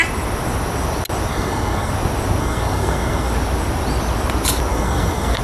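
Pond-side ambience of crickets chirring steadily at a high pitch over a low outdoor rumble, with one short, louder call near the start and a couple of faint chirps later.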